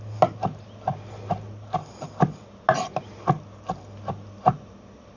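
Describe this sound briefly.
Chef's knife chopping soft boiled brains on a wooden cutting board.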